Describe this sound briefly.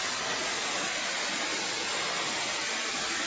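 Waterfall pouring down a steep rock face onto boulders: a steady, even rush of falling water.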